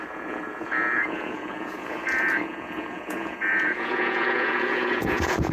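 AM radio playing the Emergency Alert System end-of-message signal: three short bursts of warbling data tones about a second and a half apart over steady AM hiss, marking the close of the EAS test. Near the end, a cluster of loud knocks and rustling.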